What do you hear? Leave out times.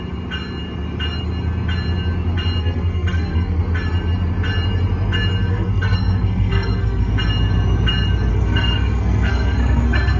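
VRE passenger diesel locomotive approaching, its low engine rumble growing steadily louder.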